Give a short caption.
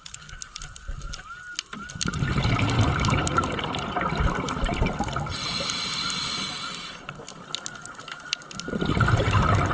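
Scuba diver breathing through a regulator.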